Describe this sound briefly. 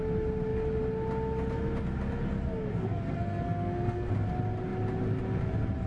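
Scania K280UB bus with its 9.3-litre five-cylinder Scania DC9 diesel and ZF Ecomat six-speed automatic, heard from on board under way.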